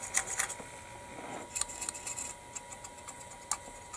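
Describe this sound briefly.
Fine paintbrush scrubbing and dabbing on a plastic scale model's leaf springs, spreading wet rust pigment, heard as an irregular run of faint scratchy ticks and rubs.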